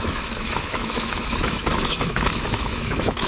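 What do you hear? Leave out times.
Mountain bike riding down a dry dirt trail: tyres rolling over dirt and gravel, and the bike rattling with many sharp knocks over bumps, under steady wind noise on the microphone.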